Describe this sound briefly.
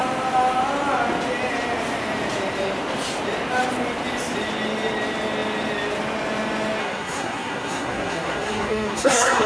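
A schoolboy's voice chanting a naat unaccompanied.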